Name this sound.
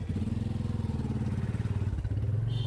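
motorcycle engine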